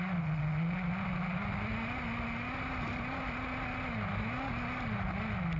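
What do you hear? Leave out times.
Small two-stroke petrol engine of an HPI Baja 5B 1/5-scale RC buggy, heard from a camera mounted on the car, revving up and down constantly as the buggy is driven hard.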